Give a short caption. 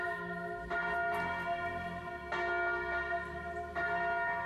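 A single large church bell, the F3 bell cast by Achille Mazzola in 1928 (689 kg), swung full circle in the Tyrolean style.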